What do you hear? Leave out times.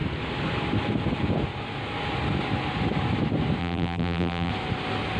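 Wind buffeting the microphone over a ferry running at speed: the steady drone of its twin Scania DI13 marine diesel engines and the rush of the churning wake behind the stern.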